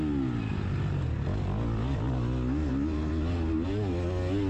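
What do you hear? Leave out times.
KTM 250 SX-F four-stroke single-cylinder motocross engine at full race effort.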